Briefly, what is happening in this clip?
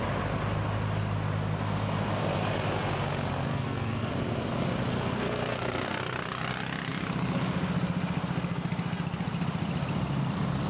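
A continuous stream of motorcycles and quad bikes riding slowly past, their engines running with a steady low drone and several bikes passing close with a rise and fall in pitch.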